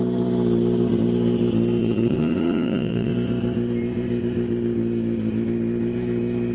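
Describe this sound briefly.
Škoda Fabia WRC rally car's turbocharged four-cylinder engine running at a steady idle.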